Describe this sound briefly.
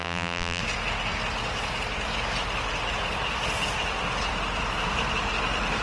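Class 35 Hymek diesel-hydraulic locomotive approaching slowly, its Maybach V16 diesel engine running steadily and growing gradually louder as it nears.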